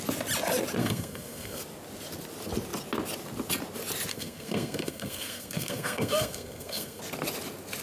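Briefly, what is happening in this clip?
Plastic grille clips snapping into a 2007-2011 Toyota Camry bumper cover as the grille is pressed into place by hand: irregular clicks, knocks and creaks of hard plastic.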